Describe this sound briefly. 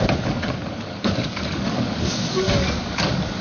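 Mack LEU garbage truck's diesel engine running while the Curotto-Can's hydraulic arm dumps a trash cart and lowers it back to the curb, with repeated clattering and banging of the cart and falling trash.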